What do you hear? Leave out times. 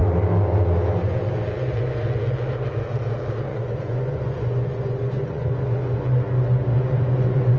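A pack of 250cc twin-cylinder sportbikes, Honda CBR250RRs and Yamaha R25s, running on the warm-up lap.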